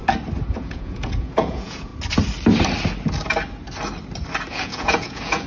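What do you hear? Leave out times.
Hand tool scraping and chipping caked, rusty flour residue off the steel housing of a Buhler roller mill, the debris dropping into a plastic bin.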